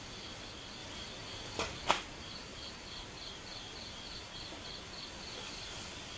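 Crickets chirping steadily in a fast pulsed trill. A short, sharp crack sounds about one and a half seconds in, just after a smaller one.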